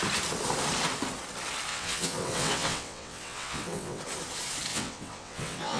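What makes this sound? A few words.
packing peanuts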